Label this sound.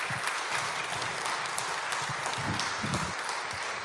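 crowd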